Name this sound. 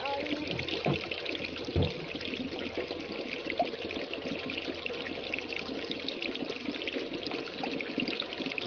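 water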